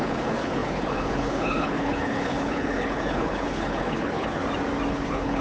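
Steady low rumble and drone of the laker American Spirit's engines as the 1000-foot freighter passes close by, over a steady hiss. Short bird calls sound from about a second in.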